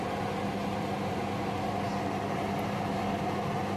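Steady mechanical hum, one low tone and a higher one over an even hiss, holding constant throughout.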